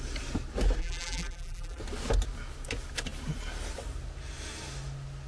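Knocks and clicks of hands and a thin metal tool working in a car's boot-floor battery compartment around a newly fitted battery, over a steady low hum. The loudest knock comes about half a second in and another about two seconds in.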